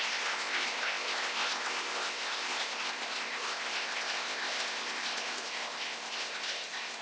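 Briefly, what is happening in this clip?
Audience applauding.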